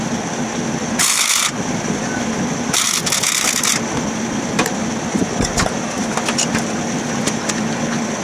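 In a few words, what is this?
MIG welder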